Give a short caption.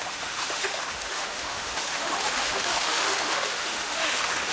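Small sea waves sloshing and trickling among shoreline rocks, with light splashing at the water's edge.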